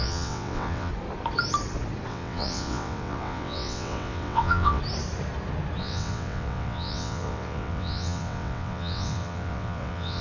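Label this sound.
bird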